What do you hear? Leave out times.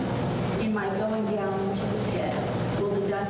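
Speech only: a woman reading aloud steadily.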